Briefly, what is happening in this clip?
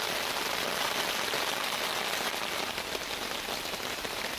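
Steady rain falling, a dense even hiss of drops.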